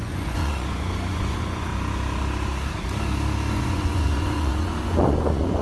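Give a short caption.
Motorcycle engine running steadily under way, heard from the bike itself.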